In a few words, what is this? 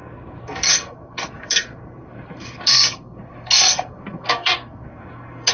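ratchet wrench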